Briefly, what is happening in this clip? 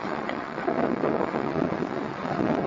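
Heavy crane's diesel engine running steadily under load during a lift.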